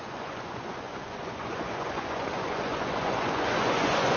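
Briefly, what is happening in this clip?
Ocean surf.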